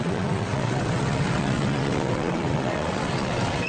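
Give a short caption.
Steady noise of close road traffic: motorcycles and a tour bus driving past.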